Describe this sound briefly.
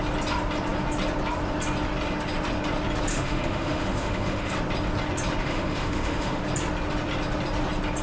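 Overhead lineshaft, pulleys and flat belts turning, driving the machine tools.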